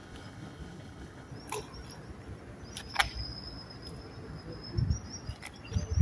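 Handling noise from a hand-held phone: a few sharp clicks, then low rubbing thumps that are loudest near the end. A faint, thin, high steady whine runs behind them from about halfway in.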